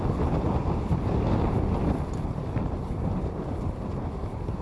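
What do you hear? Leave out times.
Steady wind noise buffeting the microphone of a bike-mounted camera while riding.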